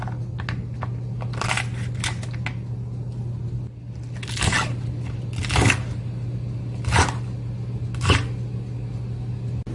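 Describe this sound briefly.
Kitchen knife cutting a thick green onion on a wooden cutting board.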